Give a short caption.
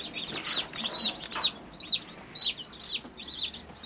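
A brood of day-old meat chicks (broiler chickens) peeping continuously.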